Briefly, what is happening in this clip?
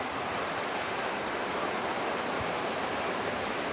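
Atlantic surf washing onto the beach.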